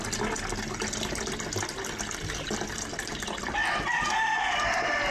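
Seawater poured from a plastic bottle trickles and splashes through a cloth filter into a plastic pitcher. About four seconds in, a long drawn-out call of about a second and a half sounds over the pouring, louder than the water.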